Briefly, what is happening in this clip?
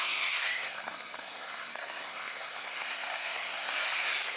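Sulphur-crested cockatoos calling: a series of harsh, raucous screeches over a steady noisy background.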